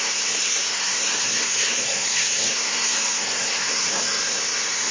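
Laser cutting machine cutting steel sheet: a steady hiss from the cutting head's gas jet and the burning metal, with two brief louder flares about two seconds in.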